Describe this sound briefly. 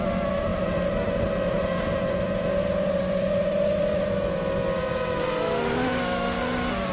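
FPV quadcopter's brushless motors and propellers whining, heard from the onboard camera, over a low rushing noise. The pitch holds fairly steady.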